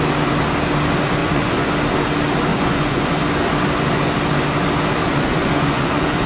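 Steady room tone: a constant low mechanical hum with an even hiss, like a running air conditioner.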